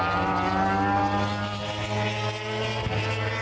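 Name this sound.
motorcycle engine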